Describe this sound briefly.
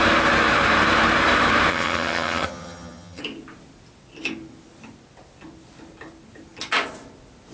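Enco metal lathe running while a cutting tool turns an aluminum pulley held in a four-jaw chuck: a steady machining noise.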